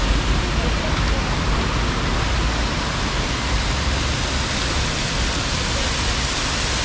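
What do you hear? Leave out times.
Steady outdoor city ambience.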